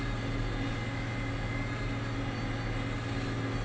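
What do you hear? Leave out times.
International 7288 2+2 tractor's 466 intercooled diesel engine running steadily under load, heard from inside the cab while pulling a six-bottom plow.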